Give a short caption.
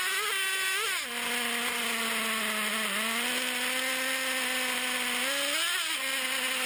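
Traxxas Revo's small two-stroke nitro engine running, heard from on board the truck. Its pitch rises and falls with the throttle.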